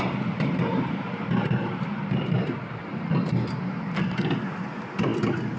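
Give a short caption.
Miniature ride-on steam railway train running along its track: a steady rumble of wheels with irregular clacks and knocks from the rails.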